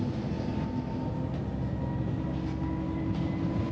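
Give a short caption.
Bus diesel engine and drivetrain running under way, heard from inside the bus: a steady rumble with a thin whine that rises slightly as the bus picks up speed, and light rattles.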